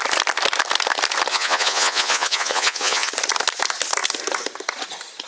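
Audience applauding, a dense patter of many overlapping claps that thins out and dies away near the end.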